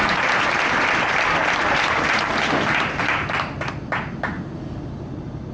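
Audience applauding, the clapping thinning out to a few scattered claps about three and a half seconds in and dying away about a second later.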